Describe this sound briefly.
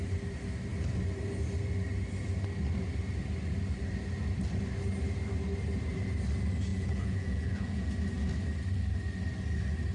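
Inside a moving O-Train light rail car: the steady low rumble of the car running along the track.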